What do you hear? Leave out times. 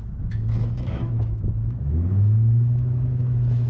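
A vehicle engine running.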